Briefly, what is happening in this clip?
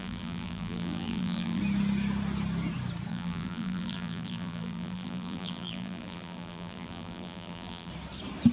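Outdoor ambience of a dry field.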